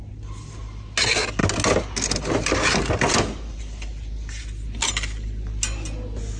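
Plastic kitchen utensils clattering and knocking against each other and the shelf as they are picked up and put back: a busy rattle of about two seconds with two sharp knocks, then a few single clicks.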